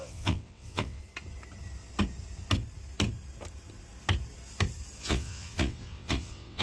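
A wood chisel struck repeatedly with a hammer, about two sharp blows a second, chopping out excess timber from a wooden fishing boat's hull.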